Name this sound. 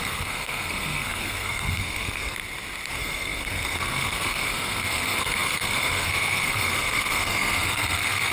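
river rapid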